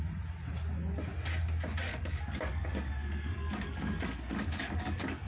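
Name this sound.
hand plane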